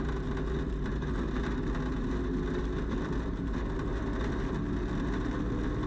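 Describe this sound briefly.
Camaro race car's engine heard from inside its stripped, caged cabin at racing speed, its pitch climbing under acceleration and falling away as the driver lifts and brakes, over steady road and wind noise.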